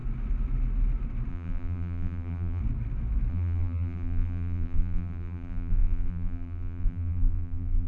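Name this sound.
car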